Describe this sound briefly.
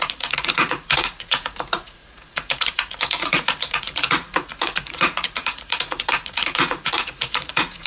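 Typing on a KBDfans Tofu 65% aluminum mechanical keyboard with lubed Everglide Oreo tactile switches, an aluminum plate and GMK keycaps.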